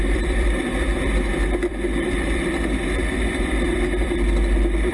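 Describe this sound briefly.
IMCA Hobby Stock race car's engine running hard at racing speed, heard from inside the car, its pitch rising and falling through the turns over a heavy low rumble.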